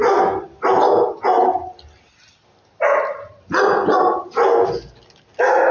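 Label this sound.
dog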